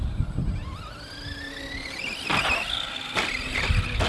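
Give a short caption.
Arrma Outcast 4S BLX RC stunt truck's brushless motor and drivetrain whining, rising in pitch with each burst of throttle, again and again.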